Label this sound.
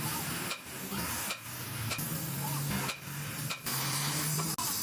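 sledgehammer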